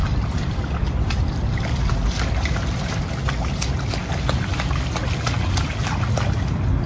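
Irregular small splashes of a toddler wading and playing in a shallow puddle of standing water on a lawn, over a steady low rumble.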